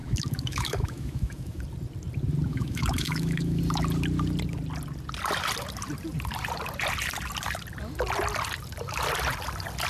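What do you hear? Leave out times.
Hands splashing and sloshing through shallow muddy water while groping in the mud for fish.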